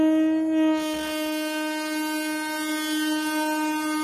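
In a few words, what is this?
train horn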